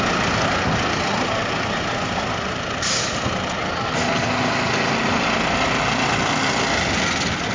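Street traffic: a steady rumble of vehicle engines and road noise, with a short sharp hiss about two and a half seconds in.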